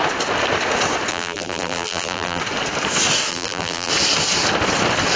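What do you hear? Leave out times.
Wind buffeting the microphone: a steady, loud rushing noise.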